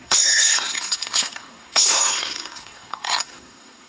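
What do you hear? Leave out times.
Handgun fired outdoors.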